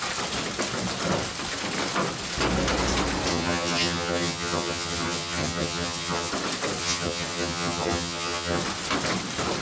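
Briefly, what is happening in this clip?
Steady rain falling, an even hiss with occasional sharp ticks of single drops.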